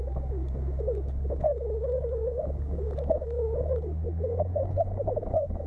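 Car engine and drivetrain droning steadily on the move, heard from inside the vehicle, with a high wavering whine over it.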